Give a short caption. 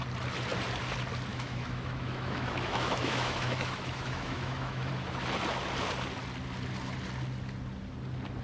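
Small waves washing and lapping over a rock wall.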